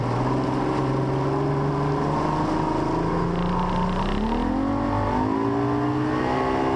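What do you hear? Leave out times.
Bass boat outboard motor heard close up from its cowling, fading in and running steadily at low speed.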